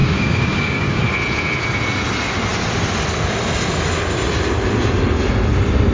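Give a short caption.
Airbus A321-231's twin IAE V2500 turbofans at takeoff thrust as the airliner rolls, lifts off and climbs away. Loud, steady jet engine noise.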